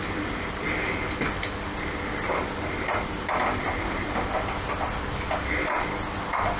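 A few scattered light clicks and taps from a screwdriver and small case parts being handled during PC assembly, over a faint steady hum.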